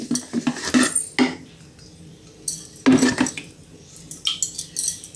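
A handful of sharp clinks and knocks of kitchen utensils against a metal kadai while cooking oil is poured into the empty pan, the loudest knock about three seconds in.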